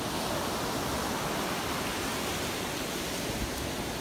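Ocean surf breaking and washing up a sandy beach: a steady, even rush of noise.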